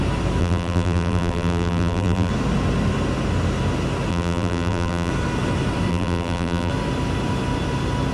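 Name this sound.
truck engine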